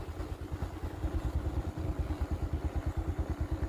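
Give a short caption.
Motorcycle engine ticking over with a rapid, even low pulse as the bike coasts along in neutral.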